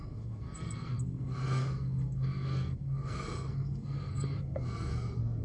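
Chewing of chewy tapioca boba pearls, soft mouth sounds repeating about twice a second, with nasal breathing. A low steady hum runs underneath and stops just before the end.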